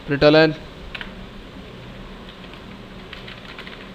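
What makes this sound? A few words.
computer keyboard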